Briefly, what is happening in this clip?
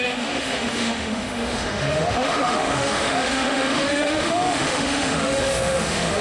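A pack of Super 1600 rallycross cars racing, with their 1.6-litre four-cylinder engines revving hard together. Several engine pitches at once rise and fall as the cars accelerate and lift through the corners.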